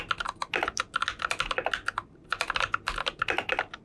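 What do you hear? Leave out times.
Typing on a Monstargear Ninja 71 mechanical keyboard in a clear acrylic case, fitted with lubed NovelKeys Cream linear switches with TX switch films and lubed Cherry stabilizers. Runs of rapid keystrokes are broken by short pauses.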